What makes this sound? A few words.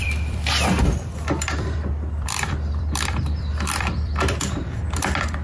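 ratchet wrench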